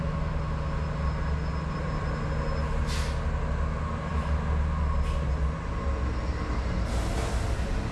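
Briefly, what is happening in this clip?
Steady low rumble of a car driving in city traffic, with a city bus close alongside. Late on comes a short hiss of air, the bus's air brakes.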